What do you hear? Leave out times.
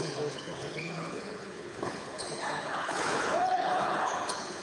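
Badminton rackets striking a shuttlecock in a fast doubles rally.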